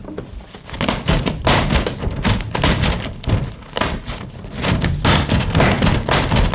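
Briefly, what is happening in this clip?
Clear plastic film crinkling and crackling as a cat claws at it and pushes through it toward hanging tuna. A few separate clicks come first.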